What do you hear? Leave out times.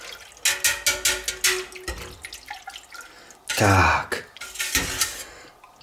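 Wire balloon whisk working through fresh cow's-milk curd in a stainless steel pot: wet sloshing of curd and whey, with the whisk wires clicking against the pot in irregular runs. The curd is being broken up into small pieces so that the whey separates out.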